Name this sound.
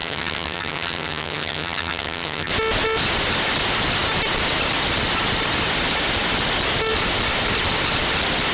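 static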